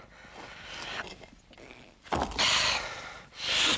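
A man's heavy, breathy panting: a long, loud exhalation about two seconds in, then two shorter gasps near the end, the breathing of someone worn out by heavy straining effort.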